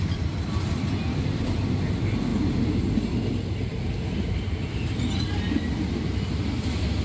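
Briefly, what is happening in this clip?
Passenger coaches of a State Railway of Thailand ordinary train rolling past at close range: a steady low rumble of wheels on rail, with a few light clicks and faint squeals now and then.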